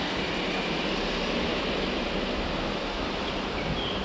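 Steady rushing noise of wind on the microphone, with a low rumble underneath.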